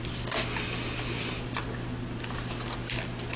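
A few light clicks, the loudest about half a second in, with a faint rustle: coloured pencils and art supplies being handled on a table while someone searches for a pencil.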